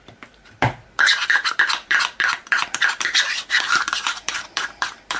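Metal spoon scraping syrup out of a plastic measuring cup: a knock about a second in, then a quick run of short scraping strokes, several a second.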